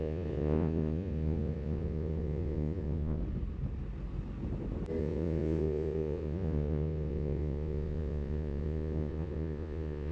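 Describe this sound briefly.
Kawasaki Z H2's supercharged inline-four engine running.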